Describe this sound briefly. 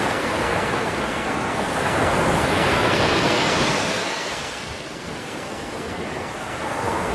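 Ocean surf.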